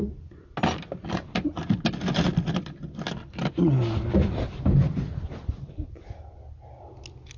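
Metal tools clinking and rattling as they are rummaged through in a metal truck-bed toolbox: a quick run of clicks and clatters, busiest in the first five seconds and sparser near the end.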